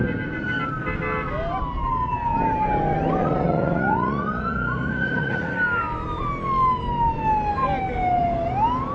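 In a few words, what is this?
police siren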